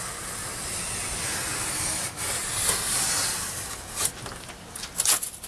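Craft knife slicing through foam board: one long drawn cut, a steady scraping hiss lasting about four seconds, then several short quick scratchy strokes.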